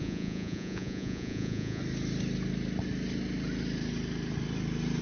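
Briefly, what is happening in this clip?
An engine running steadily, a low even hum that carries on without change.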